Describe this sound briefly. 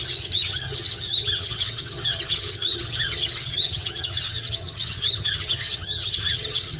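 High-pitched bird calls: short chirps repeated quickly and over and over, with wind gusting on the microphone.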